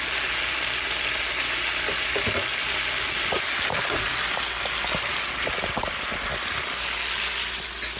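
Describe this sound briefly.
Shrimp sizzling in teriyaki sauce in a frying pan, a steady hiss, while a slotted spatula and a wooden spatula stir them, clicking and scraping against the pan.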